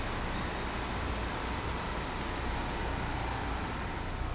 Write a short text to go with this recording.
In the train station platform, Train arrives and leaves